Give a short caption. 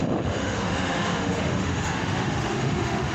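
Jet engine noise from a Boeing 737-800's CFM56-7B turbofans as the airliner passes overhead on approach with its landing gear down: a steady, even rush of sound that does not noticeably swell or fade.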